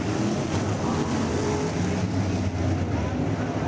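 A pack of IMCA Modified dirt-track race cars' V8 engines running hard together as they race, a loud, steady mix of engine notes.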